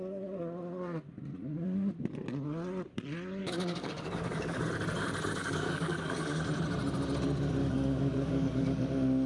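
Volkswagen Polo GTI R5 rally car's turbocharged four-cylinder engine at full throttle on gravel, its pitch climbing and dropping through rapid gear changes, with a few sharp cracks. About three and a half seconds in, the sound gives way to a steadier, slowly rising engine note as the car approaches.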